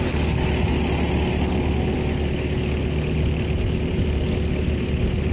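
Steady low hum of an idling engine, with one constant tone running through it.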